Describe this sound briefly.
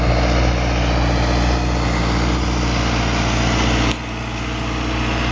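Fiat 766 tractor's diesel engine running steadily while it drives a 2-metre Agram rotary mower cutting grass.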